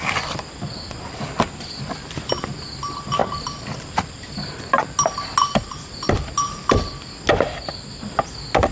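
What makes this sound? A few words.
tool strikes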